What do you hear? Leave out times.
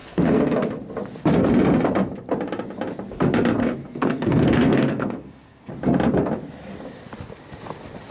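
Aluminium loading ramps being handled and stowed on a steel trailer: about ten irregular heavy knocks and clatters, with lighter rattling between them.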